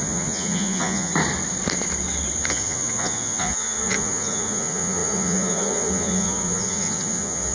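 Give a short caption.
Forest ambience: a steady, high-pitched drone of insects, with small birds chirping now and then and a few sharp clicks.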